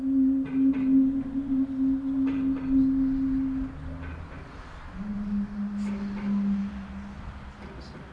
ivon oates - Portland Stone: sound installation Fishermans Row Portland Dorset UK
Sound installation commissioned work for b-side Weymouth and Portland Dorset UK